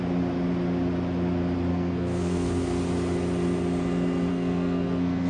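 São Paulo Metro Fleet J train standing at the platform with its doors open, its onboard equipment giving a steady low hum. About two seconds in, a sudden hiss of compressed air starts and slowly dies away.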